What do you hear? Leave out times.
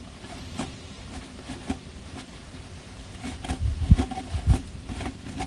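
Scattered light clicks and taps with a few soft thumps from hands handling the dipstick while the freshly added oil's level is checked; one sharper click comes late on.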